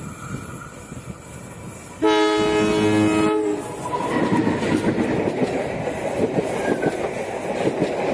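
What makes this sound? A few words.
train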